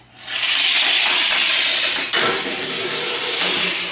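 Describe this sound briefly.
Tomica die-cast toy car rolling down a plastic track: a small click.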